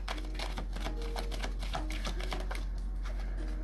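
A deck of tarot cards being shuffled and flicked by hand, with cards dropped onto a table: a quick, uneven run of small clicks, with a sharper card snap near the end.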